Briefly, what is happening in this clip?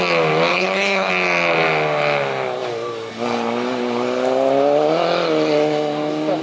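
Small Peugeot hatchback race car's engine revving hard, its pitch climbing and dropping again and again as it accelerates and slows between cones, with several sharp rev blips.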